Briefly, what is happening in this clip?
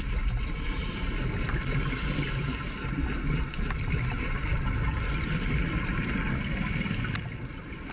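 Underwater recording.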